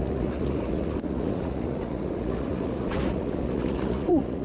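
Fast, turbulent water rushing through a concrete-lined channel, a steady noise. Near the end there is one short, falling squeak.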